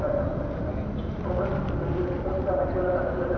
Ciudad Salitre, Bogotá, Colombia - Terminal de transporte Bogotá
Señor usuario no se deje engañar compre su tiquete......
12 May